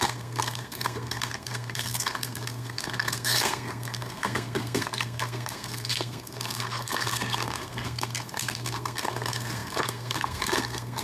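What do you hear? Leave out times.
Wrapper of a 2019-20 Panini Illusions basketball card pack being torn open and crinkled by hand, in irregular crackles.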